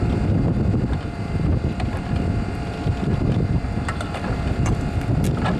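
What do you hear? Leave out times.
Wind noise on the microphone, with a faint steady whine from a 12 V electric net hauler's motor as it reels in a fishing net, and a few light clicks.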